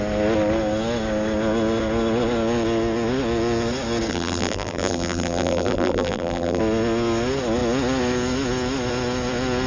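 Dirt bike engine heard from on board while riding, running at a steady high pitch with short dips and rises as the throttle is eased and reopened, about four and again about six and a half seconds in.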